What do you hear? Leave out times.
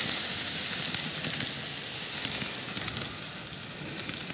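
Microace N-gauge Keio 9000 series model electric train running on TOMIX plastic-roadbed track: a steady hissing rolling noise of wheels and drive with faint rapid ticking.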